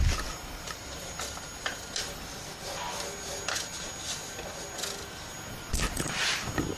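Scattered light taps, clicks and paper rustles from hands handling a sheet of leveling paper on a 3D printer's bed, with one sharp click about five and a half seconds in.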